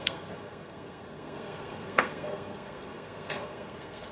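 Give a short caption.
Tableware clinking as food is served.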